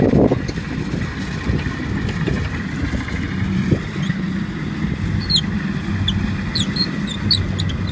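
Kubota RT120 walking tractor's single-cylinder diesel engine running steadily with a low hum, with a few sharp high clicks over the last three seconds.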